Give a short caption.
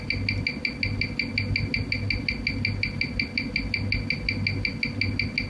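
Omega Constellation cal.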